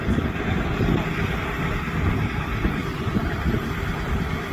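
Vehicle engine running steadily at idle, a constant low rumble with no revving.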